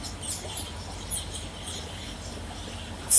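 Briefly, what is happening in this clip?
Compressed-air hiss from an Indian Railways WAP-4 electric locomotive.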